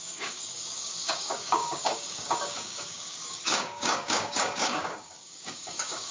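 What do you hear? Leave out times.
Pneumatic impact wrench run in short bursts on a bolt, with a hiss of compressed air and metal clinks.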